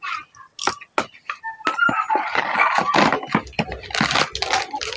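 A cardboard box being opened by hand: a few sharp clicks, then cardboard scraping and rustling as the inner tray is slid out of its printed sleeve.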